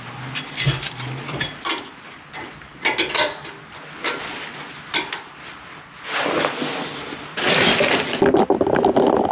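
Metal clinks and rattles of tools and brake hardware being handled during front caliper work: irregular clicks, busiest and loudest in the last few seconds.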